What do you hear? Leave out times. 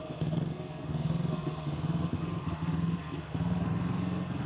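Single-cylinder engine of a prototype MV Agusta 175 with infinitely variable hydraulic drive, running under way as the bike is ridden off and back. Its revs rise and fall gently.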